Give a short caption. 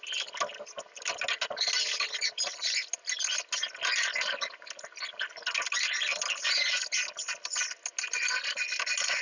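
Irregular run of small hard clicks, clinks and scraping, like hard objects being handled and knocked together, with no pauses long enough to be quiet.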